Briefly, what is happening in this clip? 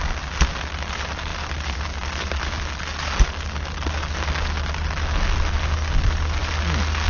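Steady rain falling, an even, dense hiss, with wind rumbling on the microphone underneath.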